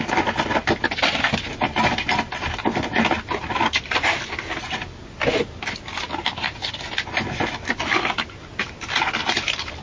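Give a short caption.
Makeup products being sorted by hand and put into a basket: an irregular run of light clicks, taps and rustles as lipsticks, liners and palettes knock together and are set down.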